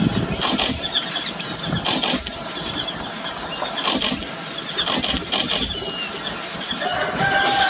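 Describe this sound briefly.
Greater yellownape woodpecker pecking and chiselling into dead wood.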